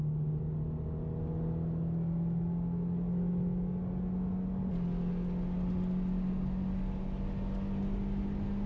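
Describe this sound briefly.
Toyota MR2's mid-mounted engine heard from inside the cabin under hard track driving.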